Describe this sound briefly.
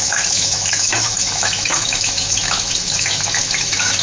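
Minced garlic sizzling and crackling in hot oil in an iron kadhai: a steady hiss with many small pops. This is the garlic tempering (phodni), the first step of the masala.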